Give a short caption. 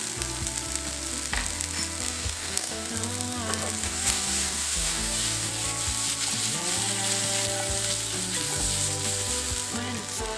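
Chopped onions sizzling in olive oil in a frying pan, stirred with a wooden spatula.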